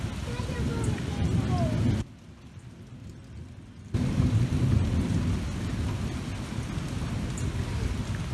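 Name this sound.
leaves rustling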